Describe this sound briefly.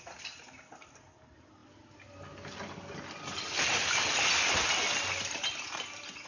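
Komatsu 200 excavator's diesel engine running while its bucket and thumb pull down a brick chimney.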